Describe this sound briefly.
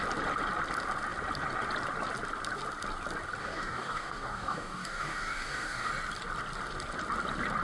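Underwater ambience recorded during a scuba dive: a steady hiss.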